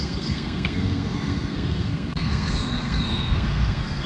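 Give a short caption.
Outdoor creekside ambience: birds chirping over a steady low rumble.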